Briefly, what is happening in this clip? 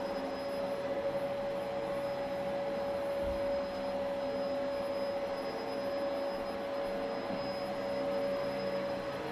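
Dyson DC04 upright vacuum cleaner running steadily as it is pushed over carpet, its motor giving a constant whine.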